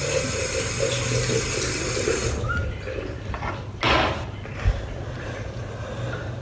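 Bathroom tap running into a sink as hands are washed, shut off about two and a half seconds in. About four seconds in there is a single sharp knock, the loudest sound, followed by a fainter knock a moment later.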